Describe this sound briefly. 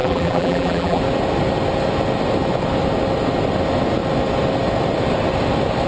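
Wind rushing over the onboard camera of a Multiplex EasyStar II electric model plane in flight.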